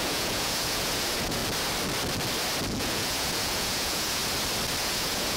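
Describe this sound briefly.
Loud, steady wind noise hitting the microphone of a camera on a motorcycle ridden at highway speed: a dense hiss with no engine note standing out.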